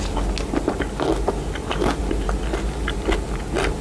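Close-miked chewing of a chocolate-coated strawberry: irregular crunches and crackles of the coating and wet mouth sounds, several a second, with the sharpest crunches about a second in and near the end.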